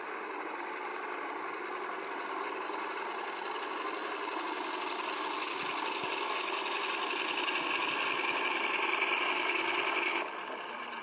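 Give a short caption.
Onboard sound system of an RC T-28 model airplane playing scale engine sound as the plane taxis, mixed with its propeller. It grows steadily louder as the plane comes closer.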